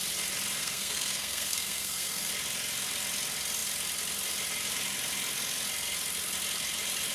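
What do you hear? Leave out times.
Makita 40V XGT mid-torque impact wrench hammering steadily as it drives a 12 mm by 300 mm screw into timber.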